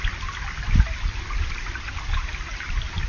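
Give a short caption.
Small woodland brook babbling faintly and steadily over its shallow bed.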